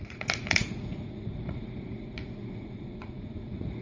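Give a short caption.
Foil-lined chip bag crinkling and rustling in irregular bursts as a kitten noses and paws at it.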